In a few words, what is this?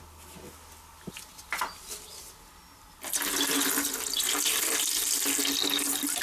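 scraper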